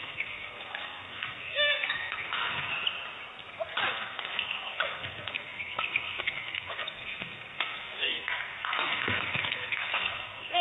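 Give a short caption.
Badminton rally: a string of sharp racket strikes on the shuttlecock in quick back-and-forth exchanges, with shoes squeaking on the court floor.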